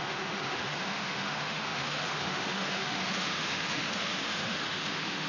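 N gauge model train running on the layout track: a steady rolling hiss and rattle of its wheels on the rails, a little louder around two and a half to three and a half seconds in as it passes close.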